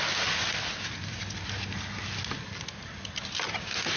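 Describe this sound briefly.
Turnip tops being cut off with a knife.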